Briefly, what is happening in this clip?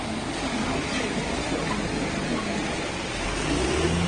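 Engines and road noise of slow traffic: trucks and motorcycles running.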